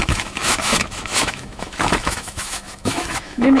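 A studio reel-to-reel tape editing machine being handled: a run of separate clicks and knocks from its controls and reels, with a low thump right at the start.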